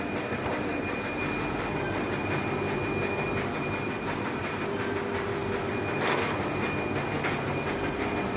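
DTF printing line running, the printer with its powder-shaker and curing dryer feeding printed film out: a steady mechanical drone with a constant thin high whine. A short knock sounds about six seconds in.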